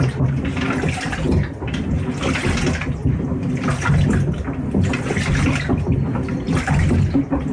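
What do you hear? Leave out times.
Panasonic top-loading washing machine agitating a load in water, the pulsator driving the wash water and clothes round in rhythmic sloshing surges.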